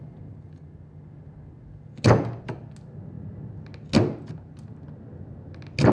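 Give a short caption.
Bench chisel, pushed by hand, chopping and paring waste out of a cross halving joint socket in a piece of timber.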